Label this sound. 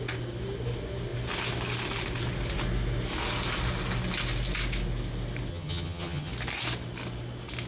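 plastic packet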